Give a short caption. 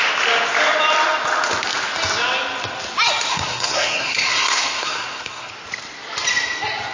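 Badminton rally: sharp racket strikes on the shuttlecock at irregular intervals.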